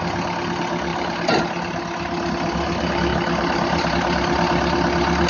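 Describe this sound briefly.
Heavy wheeled machine's diesel engine running steadily, with a sharp knock heard a few times at uneven intervals. The knock is the fault being filmed.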